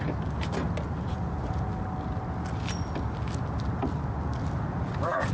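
SUV rear liftgate unlatched and pushed open by hand from inside the cargo area: a few clicks and knocks, then a louder short burst ending in a thump near the end, over a steady low hum.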